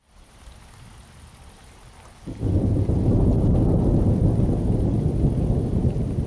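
Rain falling on wet paving, after half a second of silence at the start. About two and a half seconds in, a loud, low thunder rumble starts suddenly over the rain and carries on.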